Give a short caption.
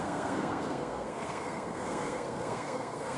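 Class 90 electric locomotive and its intercity coaches passing at speed.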